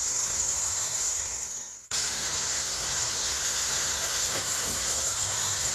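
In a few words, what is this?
jet engine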